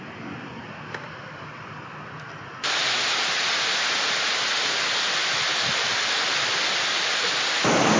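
Waterfall rushing, a loud, even sound of falling water that cuts in suddenly about two and a half seconds in, after a quieter low rumble from an airliner on a runway. Near the end it switches to a mountain stream's rapids, a little louder and deeper.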